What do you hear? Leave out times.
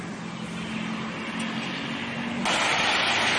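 Outdoor ambient noise with a faint steady hum of distant traffic.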